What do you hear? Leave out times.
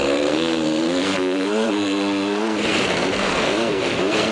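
Honda motocross bike engine, heard from the rider's helmet camera, revving up and falling back again and again as it accelerates, shifts and backs off through the corners and straights of a dirt track.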